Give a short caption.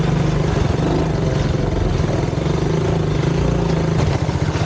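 Small ATV's engine running steadily at low speed while being ridden.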